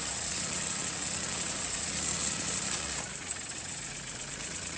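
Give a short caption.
Mahindra tractor's diesel engine running steadily while its front-end loader is worked.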